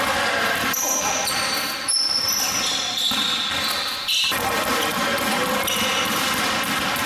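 Basketball bouncing on a hardwood gym floor during shooting and dribbling drills, in an echoing gym. The sound changes abruptly at a few edit cuts.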